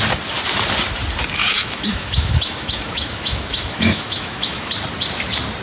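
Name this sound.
pig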